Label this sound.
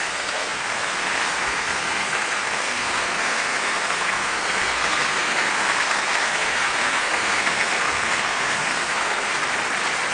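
audience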